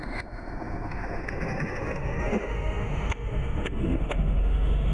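Car tyre rolling onto hard plastic lunch boxes and crushing them, with several sharp cracks and snaps of breaking plastic over a steady low rumble.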